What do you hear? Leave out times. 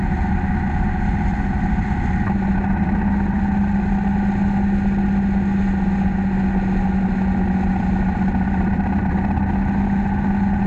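Cruiser motorcycle engine running at a steady cruising speed, heard from the bike itself with road and wind noise.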